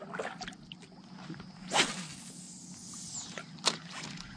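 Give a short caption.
Light drips and small splashes of water from a kayak paddle.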